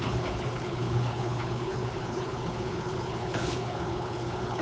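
LiftMaster ½-horsepower screw-drive garage door opener running steadily, its motor humming as it drives the door closed.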